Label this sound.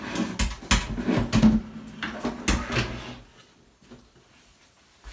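brewing pot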